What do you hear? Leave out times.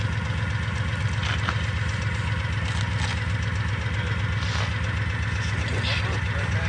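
A vehicle engine idling with a steady, low, even throb.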